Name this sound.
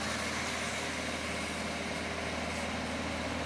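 diesel locomotive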